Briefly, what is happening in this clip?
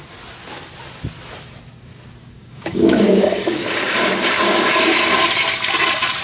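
American Standard Afwall flushometer toilets flushing.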